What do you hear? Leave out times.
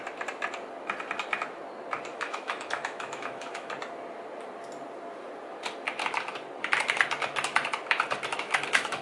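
Fast typing on a mechanical keyboard with Zorro Black linear switches (a Cherry MX clone).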